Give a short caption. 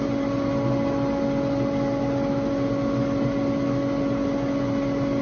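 Laguna 14BX bandsaw with a carbide-tipped blade running free between cuts, a steady hum.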